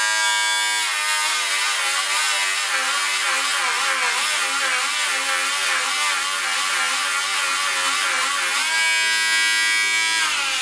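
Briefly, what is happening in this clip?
Slot car's small electric motor running at high revs while its spinning rear tyres are ground true on abrasive grip paper: a high whine over a steady hiss, noisy. The pitch wavers up and down as the tyres are worked against the paper.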